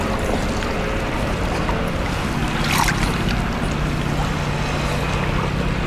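Shallow stream water running steadily around a wading angler, with a short splash of water being disturbed about two and a half seconds in.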